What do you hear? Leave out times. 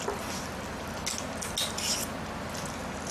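Mukbang eating sounds: wet chewing of sauce-covered chicken, with a few sharp clicks and taps on the dishes and trays, over a steady low background hum.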